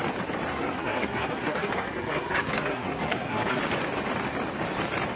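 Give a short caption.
Wind rushing over the microphone aboard a passenger train running at speed, a loud, steady roar with no clear wheel rhythm.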